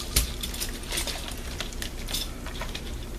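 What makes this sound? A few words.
spray bottle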